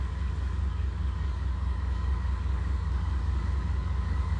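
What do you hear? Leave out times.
Diesel-electric freight locomotives rumbling as they approach and pass at close range, with a steady whine over the engine sound.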